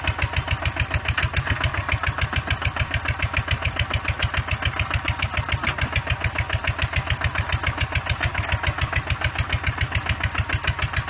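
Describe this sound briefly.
Single-cylinder diesel engine of a two-wheel walking tractor running steadily under load while it pulls a plough through rice-field mud, a fast, even chugging beat that holds the same speed throughout.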